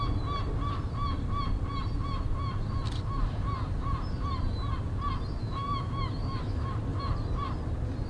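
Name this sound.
bird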